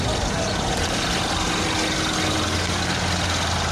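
A car engine running close by with steady street noise: a low, even engine hum under a broad rush of sound that starts abruptly and holds level.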